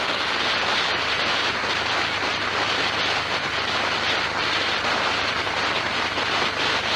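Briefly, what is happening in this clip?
Steady rushing road and wind noise from a vehicle on the move, with a faint low engine hum underneath.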